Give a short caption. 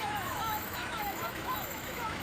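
Several voices talking and laughing over one another, against a steady background rumble of road traffic.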